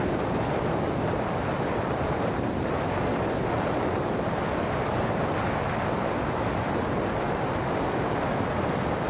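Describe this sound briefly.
Steady loud rush of airflow over the on-board camera's microphone as a Phoenix 1600 radio-controlled glider flies.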